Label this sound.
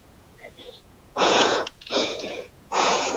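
breathing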